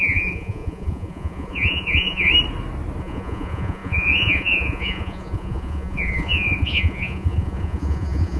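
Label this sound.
bird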